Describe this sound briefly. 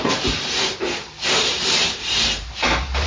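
Irregular rubbing, scraping and knocking handling sounds, a string of short bursts, as someone works with things by hand.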